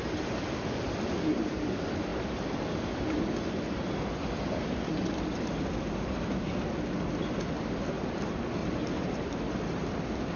Montparnasse, RadioFreeRobots, lost in subway
Paris, France